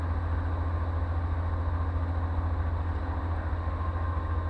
Sound effects > Other mechanisms, engines, machines
A recording of the inside of a train from a recent trip to London using a contact mic.
rumble, train, recording, mic, field, contact